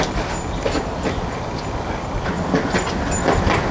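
Skateboard wheels rolling over concrete: a steady low rumble with scattered clicks and knocks, several close together near the end.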